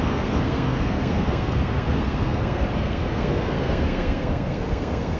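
Steady low rumbling noise of wind buffeting the microphone outdoors, even throughout with no distinct events.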